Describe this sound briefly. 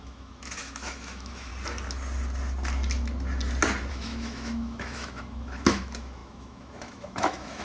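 A parcel being cut open with a knife and unwrapped.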